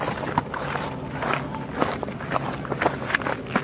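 Footsteps through grass and undergrowth, with the rustle of vegetation, about two irregular steps a second.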